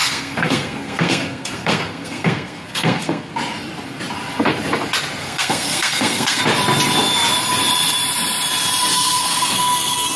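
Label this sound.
hammer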